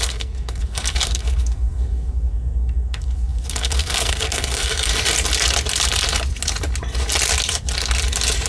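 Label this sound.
plastic bag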